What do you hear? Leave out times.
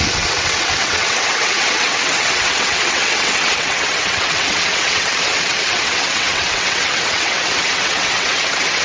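Steady rush of running water in a rocky creek, with a few brief low rumbles underneath.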